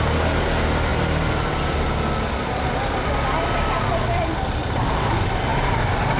Cl., Medellín, El Poblado, Medellín, Antioquia, Colombia - Apartamentos Acquavella
Se aprecia el flujo de vehículos y personas al frente del Edificio Acquavella